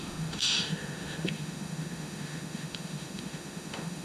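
Spring-loaded alligator clamps of a timing light's leads being clipped onto car battery terminals: a click, then a sharp metallic snap about half a second in, followed by a few faint small clicks as the clamps are handled.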